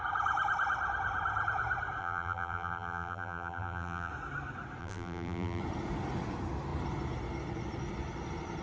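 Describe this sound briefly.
Fire engine siren sounding a fast yelp that rapidly rises and falls, over the low rumble of the truck's engine, signalling an emergency response.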